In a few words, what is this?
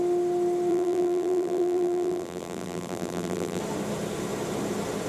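train horn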